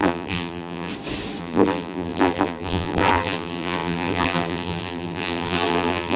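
Shop goods and snack packets being set down and handled on a counter: a string of irregular knocks and plastic rustles.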